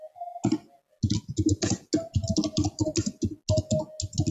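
Computer keyboard keys clicking in a quick, irregular run of typing, with a short pause near the start.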